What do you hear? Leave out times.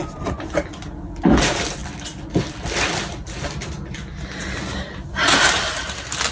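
Diamond painting kit packaging rustling and crinkling as it is handled and unpacked, in several short bouts.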